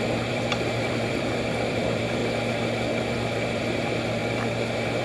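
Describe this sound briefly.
1971 Evinrude 6 HP two-stroke twin outboard motor running steadily at cruising speed, pushing a jon boat along, with an even, unchanging engine note.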